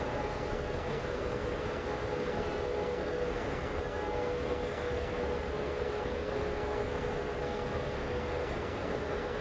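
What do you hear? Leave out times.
Rail-mounted transport trolley of a wood impregnation plant travelling along its rails: a steady machine whine over a low rumble.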